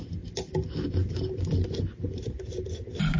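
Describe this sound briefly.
Scattered sharp metal clicks and clinks as a hand screwdriver works the screws out of an electric skateboard motor hub's retaining plate on the truck.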